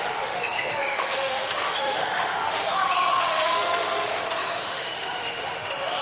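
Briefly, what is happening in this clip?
Badminton play in a large hall: rackets hitting the shuttlecock with sharp, irregular cracks, over the chatter of players' voices.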